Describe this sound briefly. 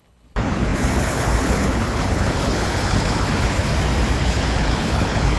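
Steady outdoor noise, a low rumble with hiss, typical of road traffic and wind on the microphone.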